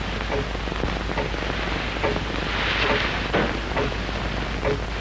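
Hiss and crackle of an old optical film soundtrack, with one sharp click about half a second in and a few faint knocks.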